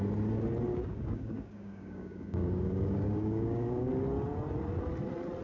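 Kawasaki Ninja ZX-10R inline-four sport bike engine pulling under throttle, its pitch rising. It eases off about a second in, comes back on about two and a half seconds in and climbs again, with a quick rise and fall in revs near the end.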